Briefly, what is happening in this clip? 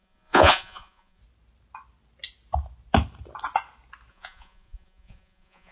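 Hands handling things close to the microphone.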